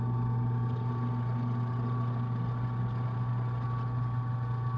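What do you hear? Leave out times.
Bench power tools working small aluminum gusset parts.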